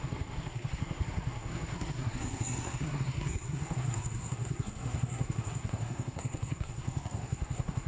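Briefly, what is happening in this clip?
Vehicle engines running as a slow line of cars creeps past, a steady low throb that never lets up.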